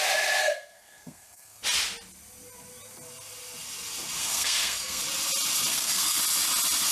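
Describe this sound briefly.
Narrow-gauge steam locomotive letting off steam.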